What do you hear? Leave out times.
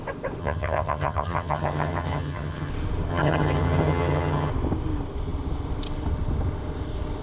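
Wind buffeting an action camera's microphone over the rumble of a Riverside 900 bike rolling along.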